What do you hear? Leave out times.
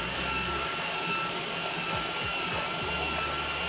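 TOFFY electric shaved-ice machine running steadily, its blade shaving a frozen milk ice block into fine snow ice: a steady motor whine over the rasp of the ice being shaved.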